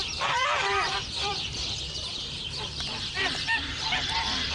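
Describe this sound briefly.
Flock of domestic geese honking.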